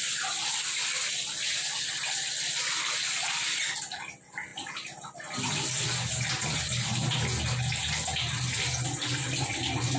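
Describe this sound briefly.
Kitchen tap running into a steel sink while lentils (dal) are rinsed in a steel plate held under the stream, water splashing and sloshing steadily.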